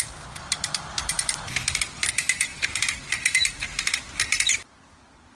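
Ratcheting pulley of a rope come-along clicking in quick runs, one run for each haul as the pull rope is drawn tight. The clicking stops abruptly about four and a half seconds in.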